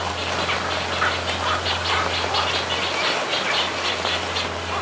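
Steady hiss of falling water, with a bird giving a quick run of short, duck-like calls, several a second, in the middle of the stretch. A low steady hum runs underneath.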